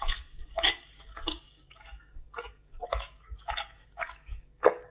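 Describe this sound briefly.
Close-miked chewing of a mouthful of vegetable fried rice: a steady run of irregular wet mouth smacks and clicks.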